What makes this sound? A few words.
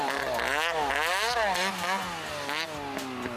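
snowmobile engine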